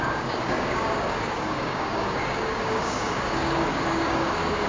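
Steady city street noise: a low rumble of road traffic.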